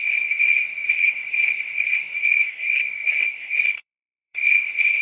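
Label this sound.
cricket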